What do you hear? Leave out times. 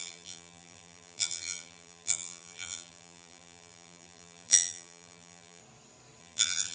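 Metal spoon clinking against ceramic bowls and a plate as chopped fruit is scooped and served: a handful of sharp, irregular clinks.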